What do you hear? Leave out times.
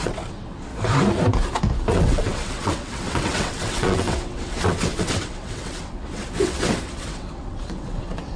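Plastic wrap on a Panini Flawless briefcase crinkling and tearing as it is pulled off by hand, with a few light clicks of handling.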